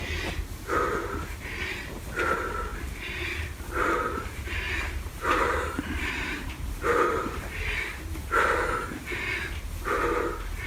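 A man breathing hard and rhythmically while exerting himself in a squat-kick cardio exercise, about one faint breath every three quarters of a second.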